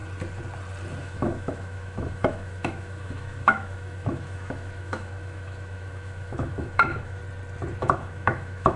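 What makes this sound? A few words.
spatula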